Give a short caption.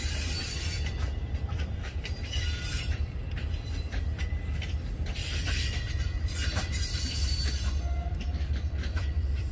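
Passenger train of new Chinese-built coaches rolling past.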